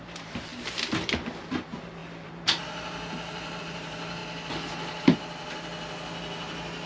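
Drop-down bunk bed's lift mechanism running steadily as the bed lowers, starting with a click about two and a half seconds in after a few knocks, with one sharp knock midway.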